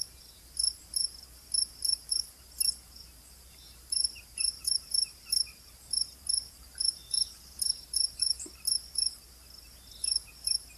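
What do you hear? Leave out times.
Cricket chirping steadily at dusk.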